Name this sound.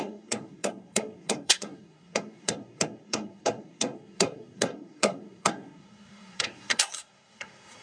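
hammer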